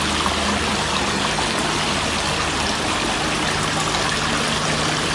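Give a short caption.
Small backyard waterfall spilling over boulders into a rocky stream bed, a steady rush and trickle of water, with a low steady hum underneath.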